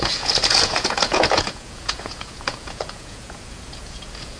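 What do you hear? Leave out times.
Plastic packaging crinkling and rustling in bursts, with small clicks and knocks, as someone rummages through craft supplies to find a finger dauber.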